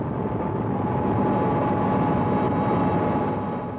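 Military helicopter gunship in flight, heard from aboard: a steady din of engine and rotor with a steady whine running through it, easing off near the end.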